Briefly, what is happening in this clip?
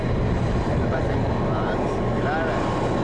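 Airport apron ambience.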